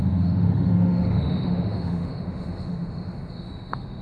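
Insect chirping as a thin, high, rapidly pulsing tone, over a steady low mechanical hum that is loudest at first and fades after about two seconds.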